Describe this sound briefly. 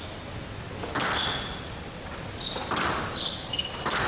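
A squash rally on a glass court.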